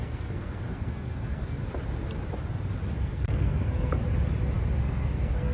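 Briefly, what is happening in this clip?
City street ambience: a steady low rumble of traffic, with wind on the microphone.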